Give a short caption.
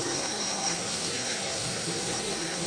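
CNC machining center's spindle running with an end mill cutting aluminium: a steady high whine over an even hiss, with no break.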